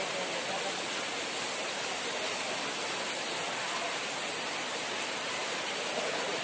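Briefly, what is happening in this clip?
Heavy rain falling steadily: a continuous, even hiss.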